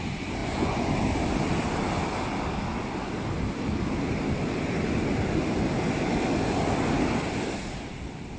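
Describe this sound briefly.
Ocean surf breaking and washing up a sandy beach.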